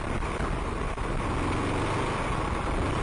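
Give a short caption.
Go-kart's small engine running steadily under way, loud and close, with no let-up.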